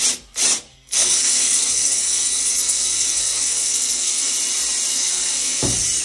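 Cordless drill boring a hole through the aluminium wall of a camper shell: three short squeezes of the trigger, then about five seconds of steady, high-pitched drilling, ending with a thump as it stops.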